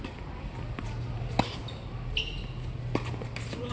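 Tennis ball struck by rackets in a doubles rally: two sharp pops about a second and a half apart, the first the louder, over a low steady hum.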